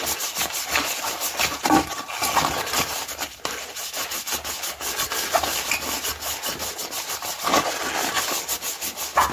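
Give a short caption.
Gloved fingers rubbing metal polish paste around the inside of a metal bowl: a steady, scratchy rubbing. Before it comes a string of handling clicks and knocks.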